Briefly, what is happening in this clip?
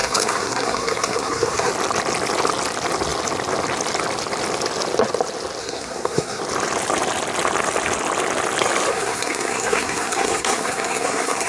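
Fish stew bubbling steadily in its sauce in a pot, with about ten sharp clicks or knocks scattered through it.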